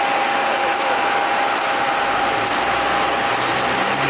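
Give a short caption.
The four CFM56 engines of an Airbus A340-300 at takeoff power on a wet runway: a steady rush of jet noise with a high whine held on one note, growing slowly louder as the aircraft rolls and lifts off.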